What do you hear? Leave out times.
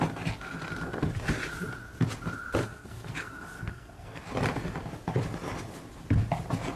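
Packaging being opened by hand: scattered clicks, taps and rustles of cardboard and plastic, with a few dull knocks.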